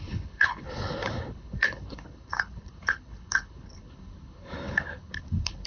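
Light plastic clicks and taps of diamond-painting work: a drill pen picking up resin drills and pressing them onto the canvas, with soft rustling between. The sharpest clicks come at irregular intervals through the middle.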